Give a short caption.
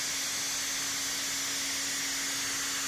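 CNC router spindle running steadily while engraving lettering into a sign sheet: a constant tone with a loud hiss over it.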